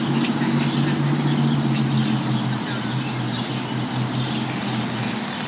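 A steady low hum that fades out about five seconds in, with faint light scuffing and crunching of dogs' paws on snow as they play.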